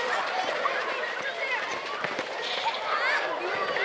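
Scattered high-pitched voices calling and shouting across an outdoor youth football pitch, with a few short sharp knocks, the clearest about two seconds in.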